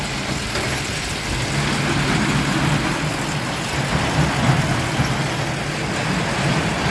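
A small children's roller coaster train of red cars rolling along its steel track, a steady rolling noise.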